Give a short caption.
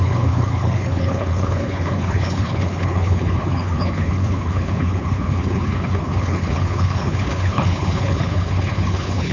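Heavy diesel earthmoving machinery at work: a Kobelco hydraulic excavator digging, with crawler bulldozers running behind it, gives a steady low engine rumble.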